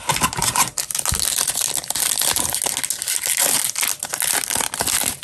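A trading-card pack wrapper being torn open and crinkled in the hands: dense, rapid crackling.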